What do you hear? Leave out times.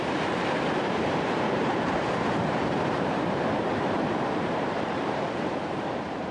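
Caribbean Sea surf breaking on the beach, a continuous wash that swells and eases in three long surges.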